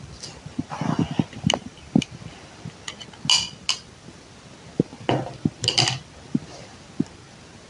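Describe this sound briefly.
Scattered small handling sounds with quiet gaps.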